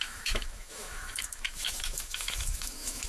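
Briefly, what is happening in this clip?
Irregular light clicks and taps, some sharp, coming in uneven clusters with faint rustling between them.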